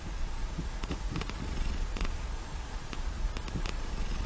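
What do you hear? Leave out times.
Domestic tabby cat purring, a steady low rumble.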